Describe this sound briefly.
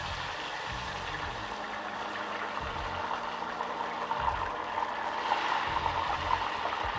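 Frozen, cornstarch-battered potato wedges deep-frying in hot oil in a small saucepan: a steady sizzle that starts abruptly as the first pieces go in.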